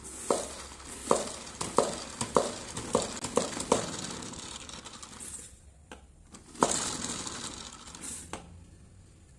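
A Cello Kleeno spin mop being wrung in its bucket's spin basket by pumping the stainless steel handle rod. A run of sharp clicks comes quicker and quicker over about three seconds, with a high hiss of water. One louder click follows near the end.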